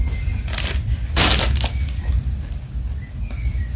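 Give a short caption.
A few faint crackling, rustling noises.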